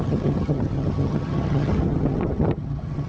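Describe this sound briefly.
Small outboard motor running under way on an aluminium boat, with heavy wind buffeting the microphone and water rushing past the hull.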